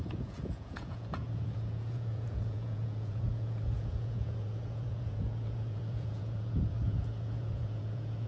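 A steady low machine hum, with irregular rubbing and handling noises from a rag wiping oil out of a car's oil pan.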